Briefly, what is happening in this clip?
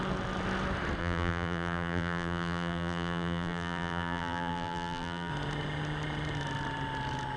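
Bixler model plane's electric motor and propeller whining as heard from the plane's own onboard camera, over a hiss of rushing air. The pitch shifts in steps with the throttle, a few times up and down, settling lower over the stretch.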